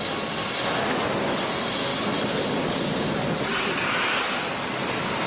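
Sawmill machinery running: a steady, dense mechanical din with a faint steady hum in it.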